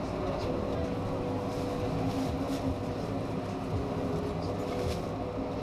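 Steady mechanical hum with a low rumble, likely a motor or machine, with a few short light crackles in between.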